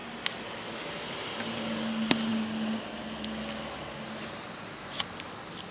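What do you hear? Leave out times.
Handling noise from an action camera: sharp taps and knocks of fingers on the camera and its mount.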